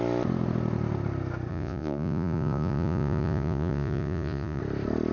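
Honda pit bike's small single-cylinder four-stroke engine running under the rider. The revs drop about half a second in, hold lower, then climb again near the end. A single knock comes about two seconds in.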